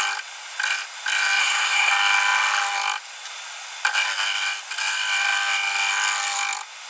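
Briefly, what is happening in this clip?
Turning tool cutting a spinning spalted beech bowl blank on a wood lathe: a string of short cuts with brief breaks between them, knocking the corners off the blank. A steady hum from the lathe runs under the cuts.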